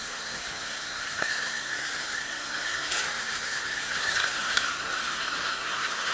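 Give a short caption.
Small forest creek pouring over mossy rocks in a little waterfall: a steady rushing and splashing that grows louder as the microphone nears the falling water.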